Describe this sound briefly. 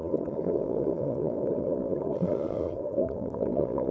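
Muffled underwater rushing and gurgling picked up by a camera held below the surface.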